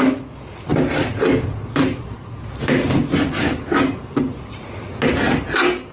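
Kitchen knife slicing raw offal on a plastic cutting board: a run of short rasping cutting strokes, roughly one a second and irregularly spaced.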